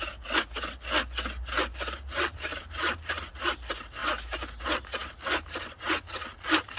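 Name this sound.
hand saw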